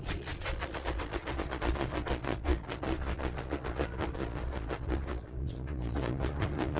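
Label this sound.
broom scrubbing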